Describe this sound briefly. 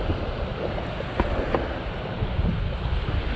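Small waves washing onto a sandy beach, with wind buffeting the microphone.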